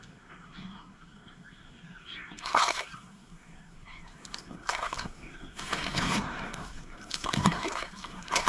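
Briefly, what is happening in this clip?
Hooked trout splashing at the lake surface as it is played to the boat and netted.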